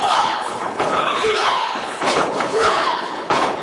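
Several heavy thuds of impacts in a wrestling ring, about two to three and a half seconds in, among shouting voices in a large hall.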